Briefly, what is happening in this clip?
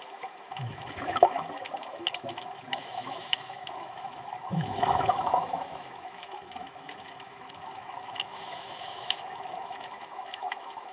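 Scuba regulator breathing heard underwater: three bubbling exhalations and three short, high hissing inhalations, over a constant faint crackling and clicking in the water.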